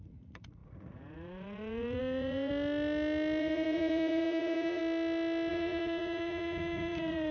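A 3D-printed scale model of a Chrysler air raid siren spins up after a few light clicks, its wail rising in pitch and then holding steady. Near the end a click is heard and the pitch starts slowly sliding down as the rotor winds down.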